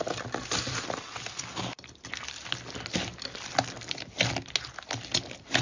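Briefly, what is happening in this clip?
Hands kneading and squeezing clear slime packed with small foam beads: a dense run of crackling, crinkling pops and squelches.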